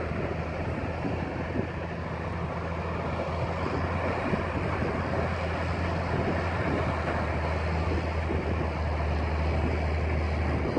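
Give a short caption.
Combine harvester with a corn header running steadily while harvesting maize, a constant mechanical drone.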